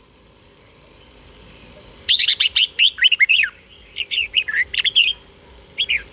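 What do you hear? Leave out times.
Red-whiskered bulbul singing in bursts of quick, sharply gliding notes.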